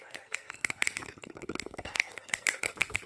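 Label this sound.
finger snapping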